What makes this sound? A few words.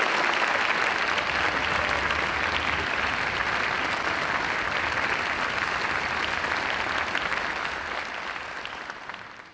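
audience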